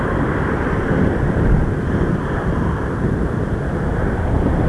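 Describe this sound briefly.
Loud, steady wind noise buffeting the camera microphone while riding a bicycle along a street, with road traffic mixed in.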